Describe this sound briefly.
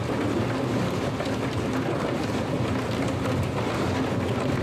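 Sound installation of 52 prepared DC motors working against 364 cardboard boxes, all sounding together as a dense, steady rattle of countless small taps on cardboard, much like rain, with low steady tones underneath.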